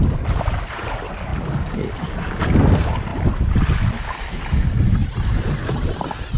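Wind buffeting the microphone over open sea, with water washing against the boat's hull in uneven gusts.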